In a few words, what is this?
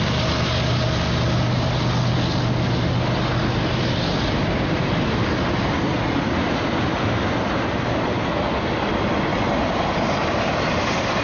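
freight train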